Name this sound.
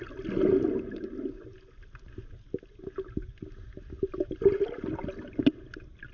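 water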